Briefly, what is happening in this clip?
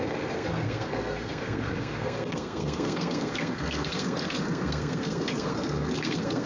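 Shower-head water running and splashing over a wet French bulldog and into a stainless steel grooming tub as she is rinsed, with scattered splashes.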